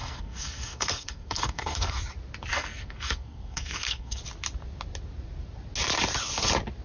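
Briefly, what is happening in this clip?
Paper sticker sheets and art cards being handled: a string of short slides, taps and crinkles.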